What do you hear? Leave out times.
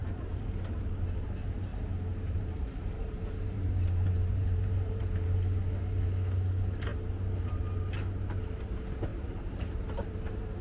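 Steady low rumble of road traffic, rising and falling a little, with a few faint ticks here and there.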